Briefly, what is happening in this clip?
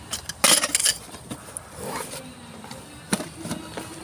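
Camping gear being unpacked from a backpack: rustling and swishing of bags being pulled out and set down, with a few sharp clicks or knocks.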